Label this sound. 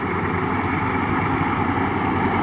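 combine harvester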